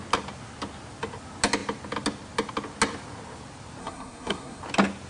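Irregular sharp metallic clicks and ticks from a long T30 Torx bit and its driver being worked to loosen a deep-set headlight mounting bolt.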